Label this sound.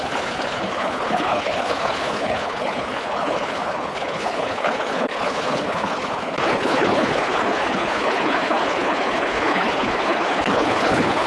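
river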